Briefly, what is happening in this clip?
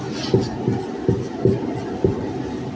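Whiteboard marker writing on a whiteboard: irregular light taps and knocks as the strokes land on the board.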